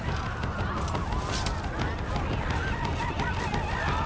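Layered battle sound of a film village raid: a dense low rumble under scattered knocks and clatter, with short, wavering, high calls cutting through.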